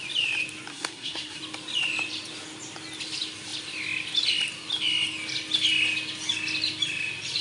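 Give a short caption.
Birds chirping over and over in short falling chirps, with a steady low hum underneath.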